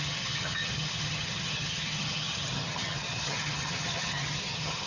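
Crumbled paneer mixture frying in a little oil in a metal kadhai: a steady sizzle while a spoon stirs it. The sizzle cuts off suddenly near the end.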